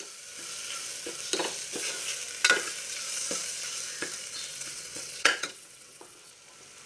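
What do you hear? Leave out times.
Onions and ginger-garlic paste sizzling in hot oil in a pressure cooker, stirred with a metal spoon that scrapes and clinks against the pot now and then.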